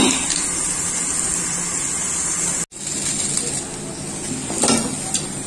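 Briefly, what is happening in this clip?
Tempering spices (dried red chillies, chana dal, urad dal, cumin and mustard seeds) frying in a little hot oil in an iron kadai, a faint steady sizzle with occasional ticks.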